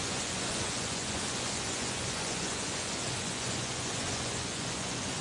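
Steady rushing of a waterfall: an even wash of falling-water noise with no breaks.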